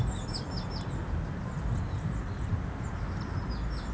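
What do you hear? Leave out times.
Small birds chirping faintly in the background, short high chirps in two flurries, over a low outdoor rumble.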